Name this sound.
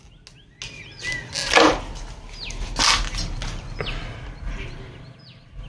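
bird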